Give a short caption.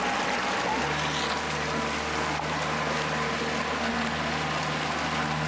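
Motorboat engine running under way while towing.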